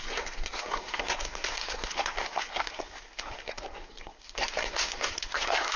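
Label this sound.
fish splashing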